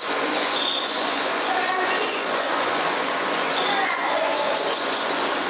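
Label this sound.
birds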